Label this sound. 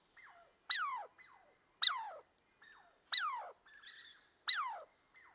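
animal call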